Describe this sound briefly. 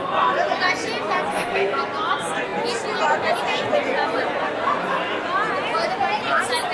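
Chatter of a packed crowd: many voices talking over one another at once, with no single voice standing out.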